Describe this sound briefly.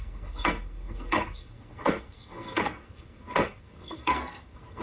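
Adjustable clock escapement made from worn bicycle cassette sprockets and chain, driven by a weight, ticking steadily.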